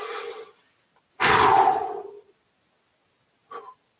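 A man takes a deep audible breath in through the mouth. About one and a half seconds in, he blows it out in one sharp, forceful exhale, the loudest sound here, which trails off over about a second.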